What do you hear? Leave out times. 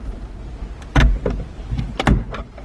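Plastic map light lens being pried out of a car's overhead console with a screwdriver: a string of sharp clicks and snaps as the clips release.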